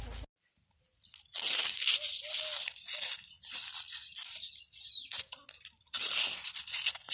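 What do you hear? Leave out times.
A kitten chewing and tearing at white crumbly pieces, in irregular bursts of crisp crunching with a few brief squeaks mixed in.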